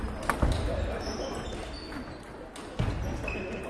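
Table tennis ball clicking a few times as it is bounced ahead of a serve: two quick clicks about half a second in and another about three seconds in, over the chatter of voices echoing in a large sports hall.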